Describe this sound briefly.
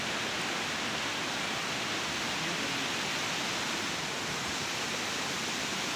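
Spring water rushing and splashing over rocks and small cascades in a steady, unbroken rush.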